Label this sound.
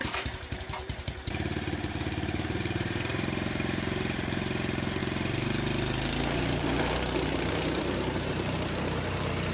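plate compactor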